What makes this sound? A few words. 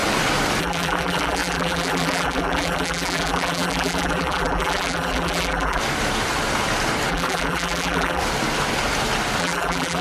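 rain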